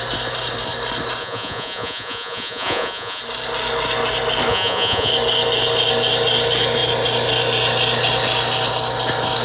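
Dayton 3M138A shaded-pole parallel-shaft gear motor (1/10 HP, 115 V, 60 RPM output) running under power: a steady low electrical hum with a higher whine over it, growing louder about four seconds in.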